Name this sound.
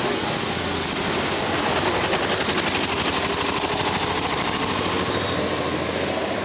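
vehicle engine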